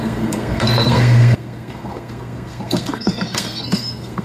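Instant Pot control panel beeping as its buttons are pressed: a short high beep at the start and another about a second in, over a low hum that cuts off suddenly. Later come faint clicks and light metal clinks as the lid is taken off the pot.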